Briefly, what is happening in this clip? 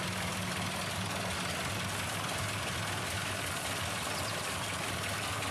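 Tractor engine running steadily at an even speed, a low, even drone.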